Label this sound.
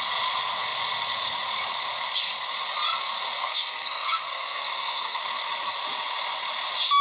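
backup alarm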